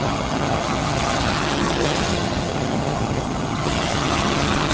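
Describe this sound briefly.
Small sea waves breaking and washing up a sandy beach, with wind on the microphone.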